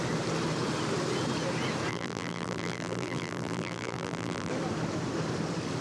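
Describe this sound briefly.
Wind buffeting the microphone over choppy river water, with a steady low engine hum underneath.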